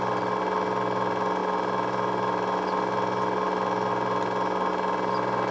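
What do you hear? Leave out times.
8 mm film projector running forward.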